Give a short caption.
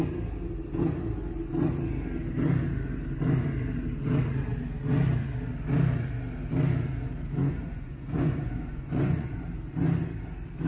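Ducati Panigale V4 R superbike's V4 engine running on its paddock stands while it is warmed up.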